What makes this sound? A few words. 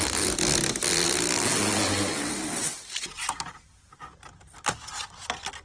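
car engine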